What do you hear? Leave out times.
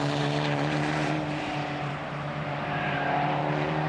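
Nissan S15 Silvia's four-cylinder engine driven hard on a circuit, its pitch rising and falling repeatedly through acceleration and gear changes.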